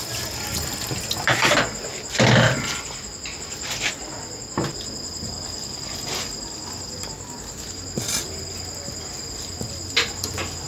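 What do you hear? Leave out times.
Crickets chirping steadily.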